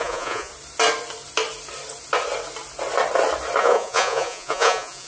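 Wooden spatula stirring and scraping in a coated frying pan, knocking against the pan at irregular intervals, with a sharper knock near the end and a faint sizzle of food frying in oil underneath.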